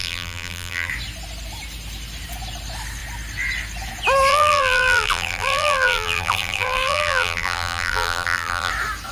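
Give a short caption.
Dawn birdsong: small birds chirping faintly.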